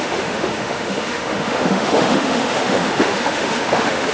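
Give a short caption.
Sea waves and wind.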